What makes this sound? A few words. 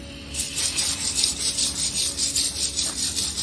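sand sieve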